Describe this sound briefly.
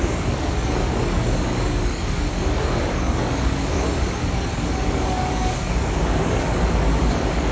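Steady background rumble of a running motor.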